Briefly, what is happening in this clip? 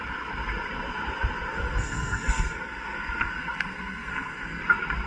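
Underwater sound heard through a camera housing: a steady hum and low rumble.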